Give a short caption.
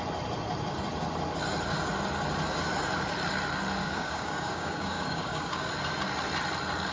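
Metal lathe boring the bore of a forged tractor PTO shaft yoke. The cutting tool gives a steady high squeal over the machine's running noise.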